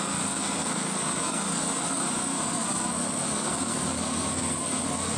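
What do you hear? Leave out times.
Diesel engines of heavily loaded light dump trucks (Mitsubishi Canter, Isuzu Elf) labouring up a hill.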